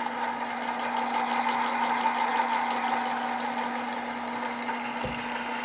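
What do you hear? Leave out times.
A single sharp tap of a hammer on a center punch.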